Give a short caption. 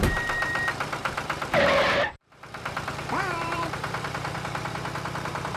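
A tractor engine running with a steady, fast chug.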